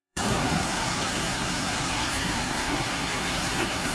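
Engines of vintage trucks or buses idling: a steady, low, dense rumble.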